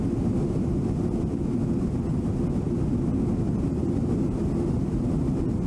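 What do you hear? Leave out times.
Brooks River running fast over shallow rapids: a steady, low, rushing noise of water that never lets up.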